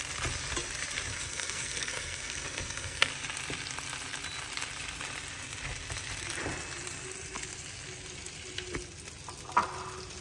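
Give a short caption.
Giant river prawns sizzling in hot oil in a nonstick frying pan, with a spatula scraping and turning them.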